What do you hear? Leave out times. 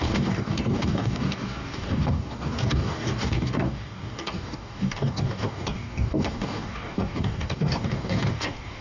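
Hands tucking a cable behind a car's trunk carpet lining and trim: irregular rustling and scraping with scattered small knocks and clicks.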